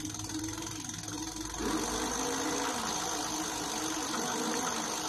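Engwe M20 e-bike's electric hub motor running and spinning the wheel on throttle, a steady whir that speeds up and gets louder about two seconds in. It is the test of a newly fitted, rewired throttle.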